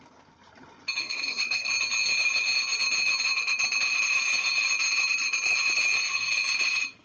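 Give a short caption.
Steel blade grinding against a spinning sharpening wheel.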